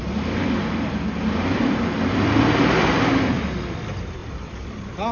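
Heavy lorry's engine revving under load as the truck drives up out of the riverbed, getting louder toward the middle and then easing off. A man's voice is heard briefly near the end.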